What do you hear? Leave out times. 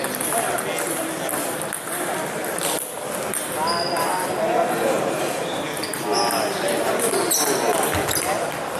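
Table tennis ball knocking sharply off the paddles and table, with short high squeaks of sports shoes on a wooden floor.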